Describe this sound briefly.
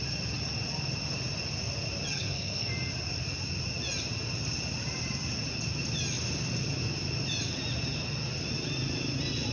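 Outdoor ambience: a steady high insect drone over a low rumble.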